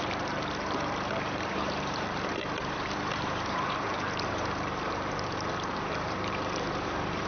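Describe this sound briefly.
Steady trickle of flowing water.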